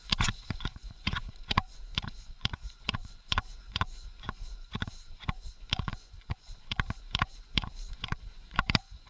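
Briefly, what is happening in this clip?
Mountain bike rattling over bumps on a rough dirt trail, heard through a handlebar-mounted camera.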